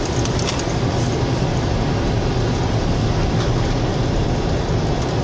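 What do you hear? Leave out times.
A vehicle driving on snow-packed road, heard from inside the cabin: a steady low rumble of engine and tyres.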